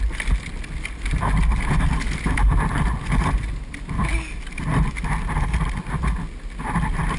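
Child's bike trailer rolling along a paved path behind a bicycle, heard from inside the trailer: an uneven low rumble from the wheels and frame, with knocks and rattles over bumps. The loudest knock comes about two and a half seconds in.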